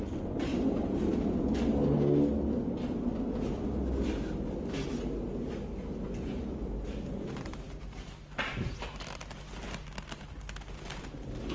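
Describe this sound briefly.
Manual pallet jack pulling a loaded pallet across a truck trailer's metal floor: the wheels rumble and rattle in two long stretches.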